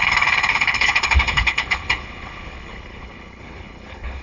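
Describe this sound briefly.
Supercharged (blown) drag hydroplane engine running loud at low speed, with water and wind rushing past.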